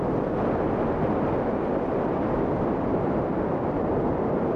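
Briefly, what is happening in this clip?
Steady rush of wind across the microphone as the hang glider flies through the air, an even noise that never changes in level.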